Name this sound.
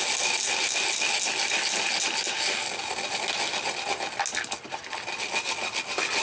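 lead pellets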